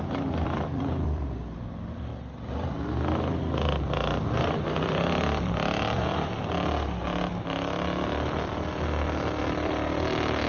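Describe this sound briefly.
Diesel truck engines running hard through straight exhaust stacks, loud and continuous.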